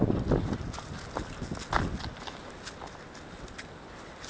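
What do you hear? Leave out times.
Footsteps on thin snow and grass at a steady walking pace, each step a short sharp crunch.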